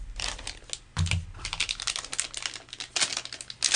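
Light clicks and taps of cards and plastic holders being handled on a table. Near the end there is a denser crinkling as a black foil wrapper is picked up.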